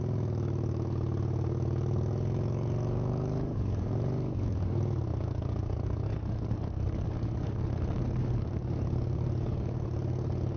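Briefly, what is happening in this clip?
Motorcycle engine running while riding, heard close-up from low on the bike's engine guard: a heavy low rumble whose pitch rises and falls with the revs, with a few sharp knocks from the road and mount.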